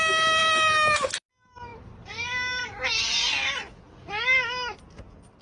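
A cat's long, loud, drawn-out meow, held at a steady pitch, breaks off about a second in. It is followed by two short wavering calls with a brief hiss between them.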